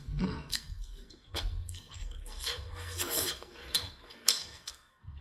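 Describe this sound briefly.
Close-up eating sounds of a person chewing jerk chicken: irregular wet smacks and clicks of the mouth, with fingers pulling the meat apart.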